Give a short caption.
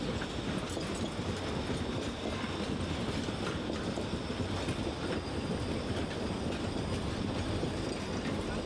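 Narrow-gauge (750 mm) passenger coaches rolling past close by, their wheels clattering steadily over the rail joints in a dense run of clicks.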